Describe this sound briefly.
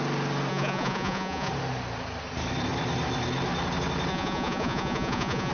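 Briggs & Stratton 18.5 HP lawn tractor engine running on its own for the first time after the conversion.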